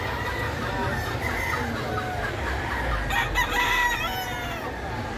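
A gamecock crowing once, about three seconds in, over a steady low hum of background noise.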